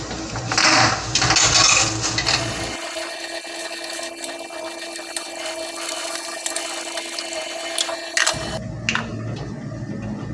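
Kitchen cooking sounds: a few loud knocks and clatters of utensils on cookware, then a steady low hum, with one more sharp knock near the end.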